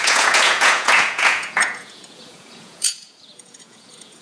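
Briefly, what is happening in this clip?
Hammer striking a masonry chisel held on a concrete paver to score and split it.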